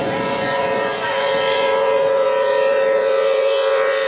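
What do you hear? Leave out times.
Federal Signal Thunderbolt 1000T rotating dual-tone civil defense siren sounding a steady two-pitch tone during a test.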